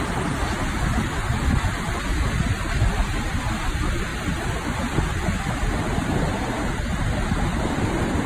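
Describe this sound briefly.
Sea surf on a flat sandy beach: waves breaking offshore and shallow wash hissing in over the sand.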